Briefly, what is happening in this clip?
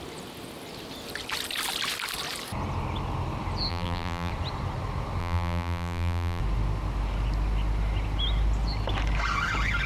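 Kayak paddling: paddle blades dipping and water trickling and splashing off them, with water sloshing against the hull.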